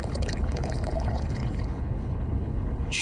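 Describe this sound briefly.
Water poured through a paper filter in a pour-over coffee dripper, faintly trickling and crackling, the usual pre-rinse of the filter before brewing.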